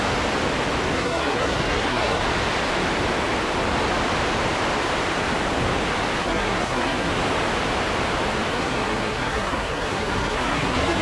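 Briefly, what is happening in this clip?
Steady rushing of the Big Almaty River, a fast-flowing mountain river, as an even, unbroken roar of water.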